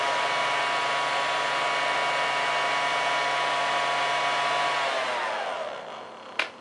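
Tiny RC helicopter motor spinning a 3D-printed plastic turbine impeller at 3 volts: a steady high whine over a hiss of air. About four and a half seconds in it spins down, the whine falling in pitch and fading, followed by a single sharp click.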